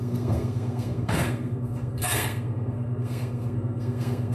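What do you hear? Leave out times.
Steady electrical hum of laundromat washers and dryers.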